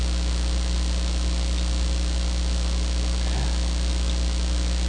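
Steady low electrical mains hum with a faint buzz, unchanging throughout.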